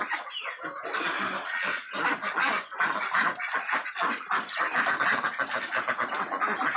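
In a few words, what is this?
duck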